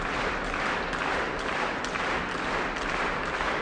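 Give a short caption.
A large concert-hall audience applauding steadily, a dense, even clapping that holds at one level throughout.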